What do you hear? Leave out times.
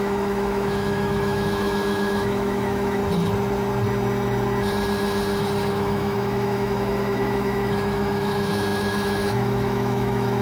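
Snapmaker's stepper motors driving the laser module while it engraves a rubber sheet.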